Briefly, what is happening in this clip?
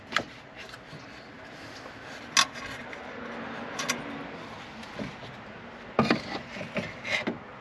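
Plastic coolant reservoir of a Ram ProMaster being worked loose and lifted out of the engine bay: a run of clicks and knocks as it rubs and bumps against hoses and brackets.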